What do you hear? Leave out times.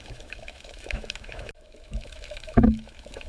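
Water moving around a snorkeller's camera.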